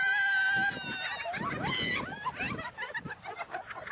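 A playful high-pitched scream held for about a second, then a shorter, higher squeal about two seconds in, among laughing and chattering voices.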